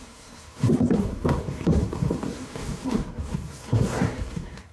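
Irregular thumps, knocks and rustling of a person clambering up out of a cardboard box, the loudest knocks about a second in and again near four seconds.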